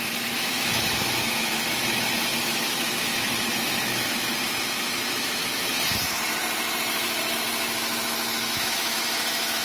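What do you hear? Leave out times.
Wall-sawing equipment running: a loud, steady machine drone with a hiss.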